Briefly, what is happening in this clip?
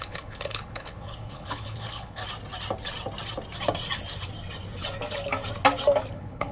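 A kitchen utensil stirring and scraping in a bowl, with many quick clinks and a few squeaky scrapes.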